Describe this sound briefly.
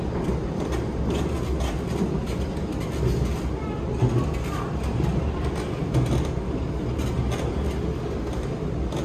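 Alstom Movia R151 metro train running at speed, heard from inside the car: a steady rumble of wheels on rail, with a few brief clicks and knocks.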